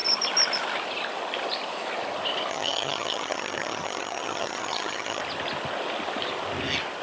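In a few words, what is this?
kingfisher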